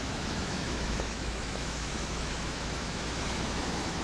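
Steady rush of small lake waves breaking on a sandy shore, mixed with wind, and a low rumble from wind on the microphone.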